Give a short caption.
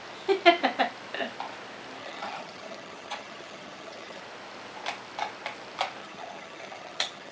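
Small plastic toy spoons clicking and tapping against a plastic cup as a toddler stirs: scattered single light clicks.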